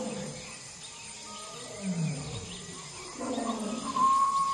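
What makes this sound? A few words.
animal roar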